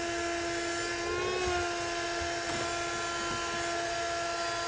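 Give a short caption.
A 12-volt wet and dry vacuum cleaner is switched on. Its motor spins up quickly to a steady high hum over a rush of air.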